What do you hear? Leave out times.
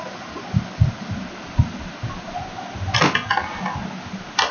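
Irregular soft low thumps over faint room noise, with two sharp clicks.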